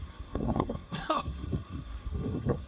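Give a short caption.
Irregular low rumble of wind buffeting a phone microphone, with handling knocks as the phone is carried around.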